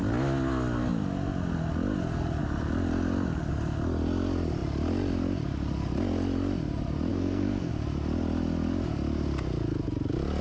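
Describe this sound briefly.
Off-road dirt bike engine being ridden hard on a trail, the revs climbing and dropping over and over with the throttle.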